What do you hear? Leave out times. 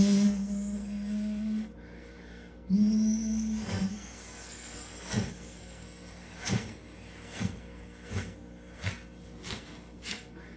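A man imitating a helicopter starting up with his mouth: a rising high whine.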